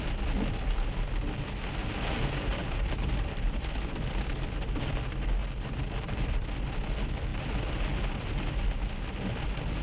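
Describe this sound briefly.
Hail and heavy rain drumming on a car's roof and windshield, heard from inside the moving car. The pattering is dense and steady over a continuous low rumble.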